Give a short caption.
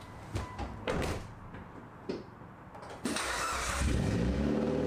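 A few clunks as the driver gets in and the door shuts.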